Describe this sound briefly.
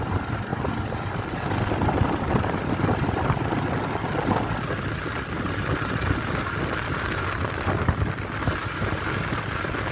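Steady rush of wind and tyre noise from a vehicle travelling at speed on a highway, with a faint high whine that comes and goes.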